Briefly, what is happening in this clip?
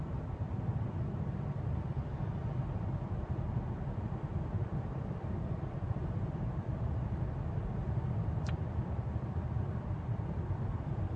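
Steady low rumble of a car driving along a paved road, tyre and engine noise heard from inside the cabin.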